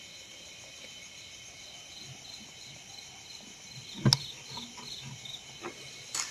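Crickets chirping steadily in a faint, high, pulsing chorus. Two sharp knocks, the first about four seconds in and the second near the end, with a few fainter taps between.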